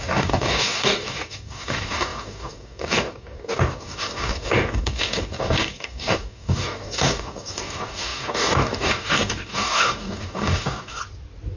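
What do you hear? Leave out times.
A microphone's cardboard retail box being torn open and handled: paper tearing, crinkling and many scattered sharp rustles and clicks.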